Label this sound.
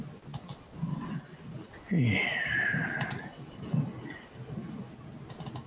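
computer mouse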